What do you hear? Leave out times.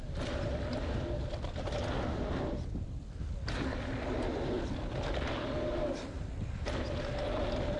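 Mountain bike ridden fast down a dirt trail: wind rushing over the camera microphone and tyres rolling on hardpacked dirt.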